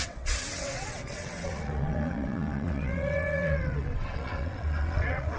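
A loud hiss of escaping air for about two seconds, then a car engine running low and steady as it passes, with one rising-and-falling whoop from the crowd about three and a half seconds in.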